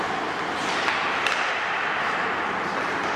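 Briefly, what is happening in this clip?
Indoor ice-hockey rink sounds: a steady scrape and hiss of skates on the ice, with several sharp clacks of sticks hitting pucks, echoing in the arena.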